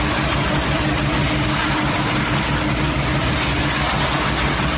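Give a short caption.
Concrete mixer-pump running steadily, its engine or motor holding an even note while the drum turns and discharges wet concrete into the pump hopper.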